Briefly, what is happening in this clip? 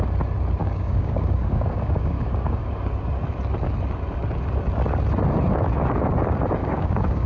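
Wind rushing over the microphone of a moving motorbike, with the ride's low road and engine rumble underneath. Several louder gusts swell up along the way.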